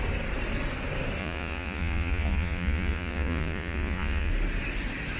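Street traffic ambience: road vehicles running past, with a low rumble that swells about two seconds in and eases off near the end.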